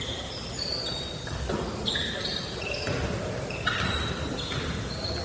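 Basketball shoes squeaking on a hardwood gym floor: a string of short, high squeaks at changing pitches over the low hum of a quiet gym.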